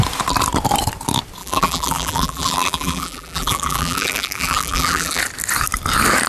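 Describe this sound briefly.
Close-miked chewing of berry gummy candies coated in sugar beads: wet, sticky mouth sounds with many small crunches.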